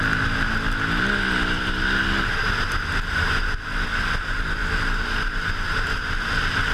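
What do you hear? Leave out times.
KTM dirt bike engine running under way.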